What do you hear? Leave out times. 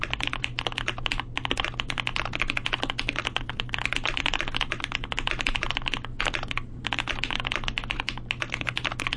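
Typing on a KBD75 V3.1 mechanical keyboard with lubed Gateron Ink linear switches, a polycarbonate plate and GMK keycaps: fast, dense key clacks.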